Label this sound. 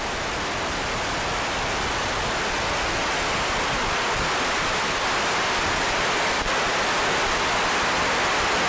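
hand flare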